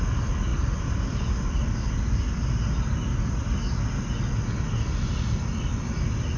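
Crickets chirping steadily at night: a continuous high trill with slower repeating chirps lower in pitch, over a low rumble.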